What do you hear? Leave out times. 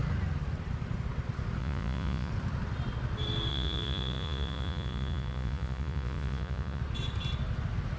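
Steady low rumble of a scooter idling in stopped city traffic, amid the engines of surrounding cars and motorbikes.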